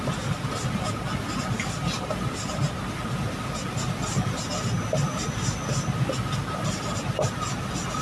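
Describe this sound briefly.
Marker pen writing on a whiteboard: faint scratchy strokes.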